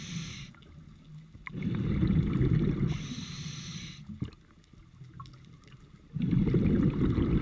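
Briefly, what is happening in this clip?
Scuba diver breathing through a regulator underwater: a short hiss on each inhale.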